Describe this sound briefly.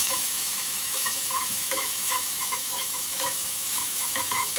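Diced bacon sizzling steadily as it fries in a nonstick frying pan.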